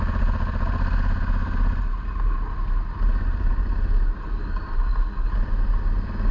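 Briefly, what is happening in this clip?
A motor vehicle running steadily on the move, with a heavy low rumble throughout.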